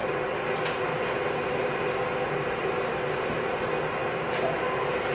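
A steady mechanical hum with hiss, like a running fan or air conditioner, with a few faint clicks.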